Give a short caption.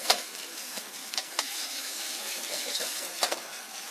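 Egg fried rice sizzling in a wok while a metal ladle scrapes and clanks against the wok as the rice is stirred and tossed. Several sharp clanks stand out over the steady hiss.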